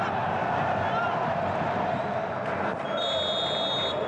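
Stadium crowd noise from a football match, then, about three seconds in, the referee's whistle sounds one long, steady blast: the final whistle.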